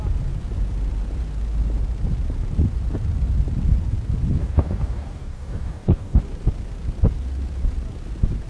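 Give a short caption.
Wind buffeting the camera microphone.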